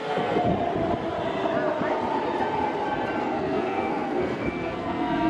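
Red Keikyu electric commuter train arriving at the platform and slowing as its cars pass close by: a steady rumble of wheels on rails with a steady electric motor whine riding over it, a little louder near the end.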